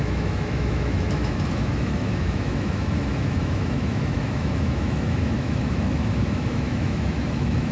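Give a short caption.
Tram running, heard from inside the passenger cabin: a steady rumble of wheels and motors with faint motor whine.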